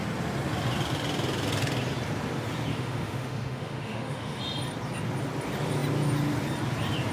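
Steady background room noise with a few faint, short, high bird chirps in the second half.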